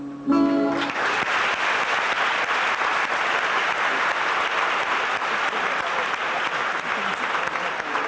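Audience applause that breaks out about half a second in and goes on steadily, easing slightly near the end.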